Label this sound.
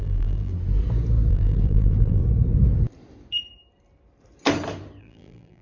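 car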